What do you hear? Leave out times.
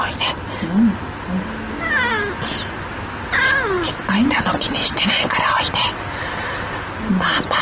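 A tabby cat meowing several times, short calls that fall in pitch, with soft clicks and rustling in between.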